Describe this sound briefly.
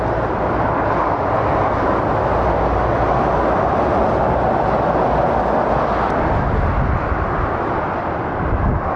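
Steady motorway traffic noise: lorries and cars passing continuously, with their tyres on the road and their diesel engines blending into one even rush.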